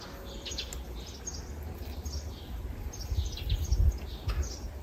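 Small birds chirping on and off: scattered short, high calls. Under them runs a faint low rumble that swells and is loudest about four seconds in.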